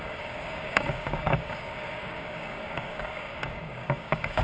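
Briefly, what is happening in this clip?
BMW F650GS Dakar's single-cylinder engine running steadily as the motorcycle rides over a rough gravel track. Frequent irregular knocks and rattles come through as the bike goes over the bumps.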